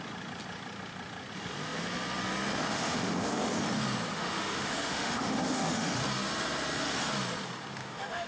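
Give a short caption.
Volvo XC70 D5's five-cylinder turbodiesel revved in about six bursts, each rising and falling, as the car strains to climb out of a shallow stream bed without getting out.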